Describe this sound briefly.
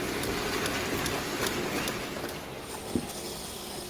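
Model freight train of boxcars rolling past on the track.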